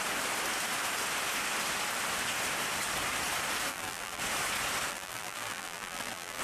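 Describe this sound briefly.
Steady rain falling.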